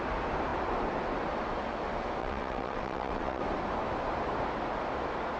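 Steady rushing of a shallow stream running over stones, with a low rumble beneath it.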